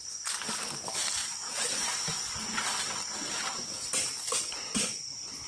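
Steady chirring of crickets, with rustling and scraping movement over it and a few sharp knocks about three and a half to four and a half seconds in, the last one the loudest.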